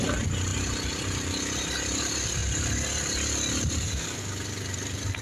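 Motorcycle engine running steadily while the bike is ridden, heard from the pillion seat.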